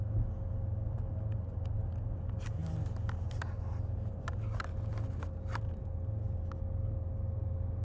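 Steady low rumble of a moving vehicle heard from inside, with a constant hum tone over it and a few light clicks scattered through.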